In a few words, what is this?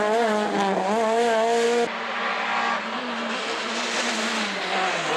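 rally car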